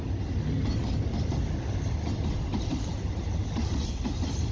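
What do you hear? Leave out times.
GEA-class diesel-electric locomotive hauling a container freight train approaches and passes.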